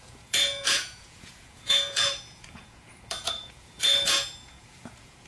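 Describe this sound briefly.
A torque wrench and socket clicking and clinking against the flywheel bolts as the bolts are torqued down to 55 ft-lb. It is an irregular string of sharp metallic clicks, some ringing briefly, with short pauses while the wrench is moved from bolt to bolt.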